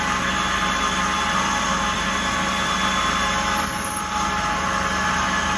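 Metal lathe running while a boring bar cuts the centre hole in a spinning steel workpiece, a steady machine noise with a held hum. A short, louder, higher-pitched stretch comes about four seconds in.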